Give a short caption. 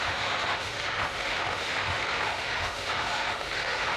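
Javanese fried noodles (mie goreng Jawa) with vegetables sizzling in a hot non-stick wok as they are tossed with two utensils. A steady sizzle runs under frequent short scrapes and clacks of the utensils against the pan.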